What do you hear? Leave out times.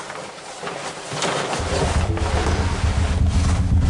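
Rustling and swishing of a padded winter jacket being pulled on, with a few small clicks and knocks.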